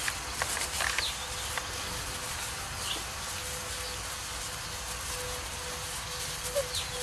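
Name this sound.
puppy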